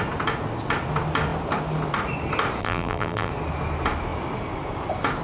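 Sharp, irregular clicks, a few a second, from a tubeless puncture-plug insertion tool forcing a repair strip into a scooter tyre, heard over a faint low hum.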